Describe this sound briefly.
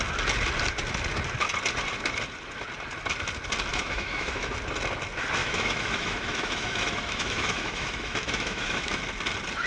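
Roller coaster ride heard from onboard: wind rushing over the camera microphone and the train rumbling along the track, with occasional short shouts from riders.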